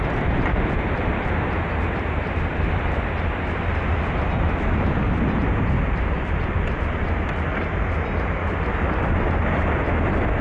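Wind buffeting the microphone of a body-worn camera on an open beach: a steady, loud rushing rumble.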